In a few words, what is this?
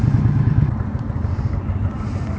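motorcycle engine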